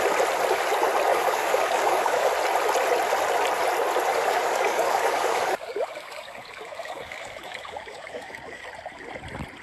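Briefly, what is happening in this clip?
Shallow river running over a stony bed: a steady rush of water.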